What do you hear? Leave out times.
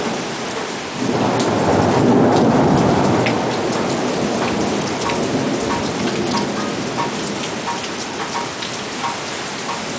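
Heavy rain pouring steadily.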